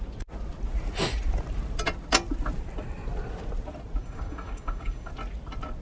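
Scattered light clicks and scrapes of hands handling metal parts at a sawmill's power feed, with a steady low wind rumble on the microphone underneath.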